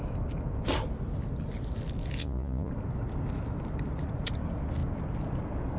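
Steady low rumble of wind on the microphone, with small wet mouth sounds of a man sucking and chewing an orange, peel and pulp included; a short slurp about half a second in and a louder one near the end.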